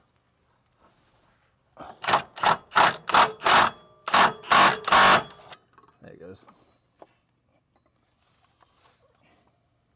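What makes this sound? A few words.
power tool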